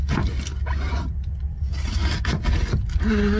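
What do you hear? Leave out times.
Chef's knife cutting through a head of iceberg lettuce on a plastic cutting board: crisp crunching cuts in uneven groups, with the blade now and then knocking sharply on the board, over a steady low hum.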